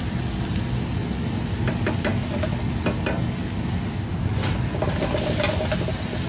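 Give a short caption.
Diced onions sizzling in a black steel frying pan over a steady low rumble, with a wooden spoon clicking against the pan several times.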